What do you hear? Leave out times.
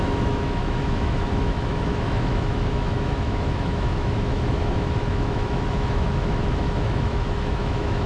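Bass boat's outboard motor running steadily at speed, with a constant rush of wind and water over the hull.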